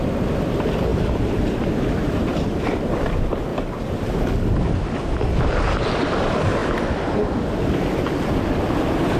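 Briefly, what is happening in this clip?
Sea waves surging and breaking against the boulders of a rock breakwall, with wind buffeting the microphone.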